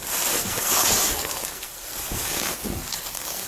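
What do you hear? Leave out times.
Rustling and handling noise from a handheld camera being moved about, with several scattered soft knocks and thuds like footsteps and objects being touched.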